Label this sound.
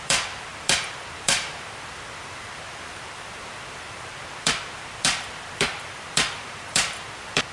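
hammering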